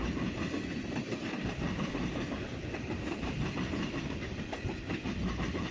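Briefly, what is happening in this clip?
Tank cars and boxcars of a freight train rolling past close by.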